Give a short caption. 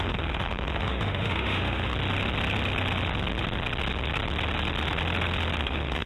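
Dirt bike engine running steadily and loudly while riding, heard from an onboard camera with heavy wind rumble over the microphone.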